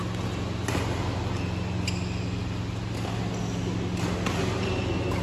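Badminton rackets striking a shuttlecock, a few sharp smacks spaced a second or more apart, with short high squeaks of sneakers on the court floor. A steady low hum runs underneath.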